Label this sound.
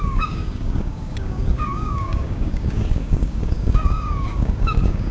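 gull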